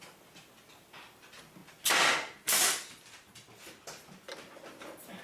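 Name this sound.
nail gun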